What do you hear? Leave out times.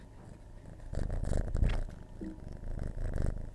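Cat rubbing its head against a small handheld microphone.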